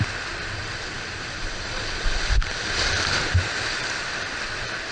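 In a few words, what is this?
river rapids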